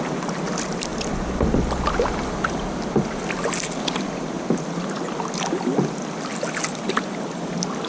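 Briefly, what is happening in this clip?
Kayak paddle strokes: the blades dip and splash in the water and drip, with water washing along the hull, heard as a steady wash dotted with many small, irregular splashes.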